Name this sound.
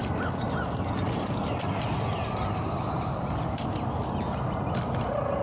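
footsteps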